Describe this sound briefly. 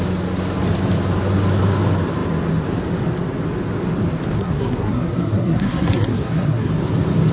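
Nissan NV200 van driving, its engine and tyre noise heard from inside the cabin as a steady low drone with road rumble.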